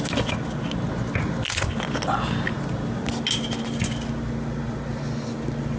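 Plastic water bottle being handled: a few sharp clicks and crinkles of thin plastic, the loudest about one and a half seconds in, over a faint steady hum.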